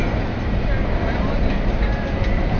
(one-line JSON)
{"title": "Huangpu District, Shanghai - Line 10 (Shanghai Metro)", "date": "2013-11-28 15:54:00", "description": "from Laoximen station to North Sichuan Road station, erhu, Binaural recording, Zoom H6+ Soundman OKM II", "latitude": "31.24", "longitude": "121.48", "altitude": "10", "timezone": "Asia/Shanghai"}